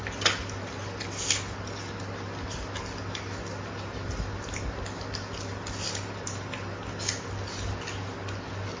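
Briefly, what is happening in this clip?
Young macaques biting and chewing apple slices: scattered small crunches and clicks at an uneven pace, over a steady low hum.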